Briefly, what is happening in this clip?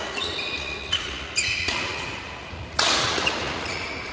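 Badminton rally: sharp racket hits on a shuttlecock at irregular intervals, mixed with many short, high squeaks of court shoes on the floor mats.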